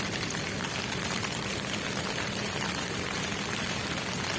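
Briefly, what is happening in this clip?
Steady rain falling on wet pavement: an even hiss with faint scattered drop ticks.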